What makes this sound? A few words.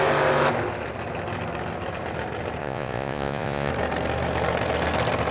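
race car engine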